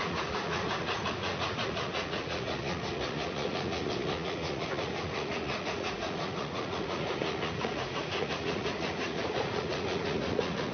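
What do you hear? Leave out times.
Peppercorn A1 three-cylinder steam locomotive 60163 Tornado working its train away from a start, heard from a carriage window behind the engine.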